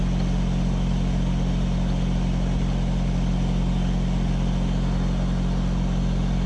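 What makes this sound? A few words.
truck engine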